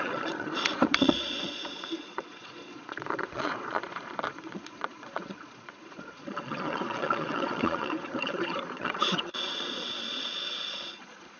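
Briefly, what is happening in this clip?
Scuba regulator exhaust bubbles underwater.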